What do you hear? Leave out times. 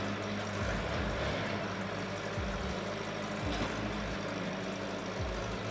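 JCB 3DX backhoe loader's diesel engine running steadily under work, with a few light knocks scattered through.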